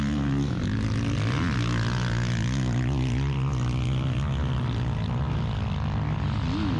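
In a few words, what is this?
engine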